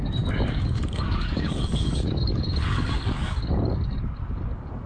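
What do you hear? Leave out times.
Spinning reel's drag buzzing and gears clicking in repeated bursts while a large fish is fought on a heavily bent rod.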